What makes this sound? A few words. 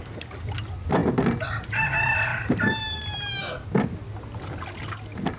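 rooster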